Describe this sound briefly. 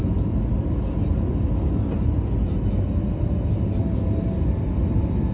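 Jet airliner cabin noise during the takeoff and climb, heard from a window seat beside the wing: a steady, loud, low rumble of the turbofan engines and rushing air.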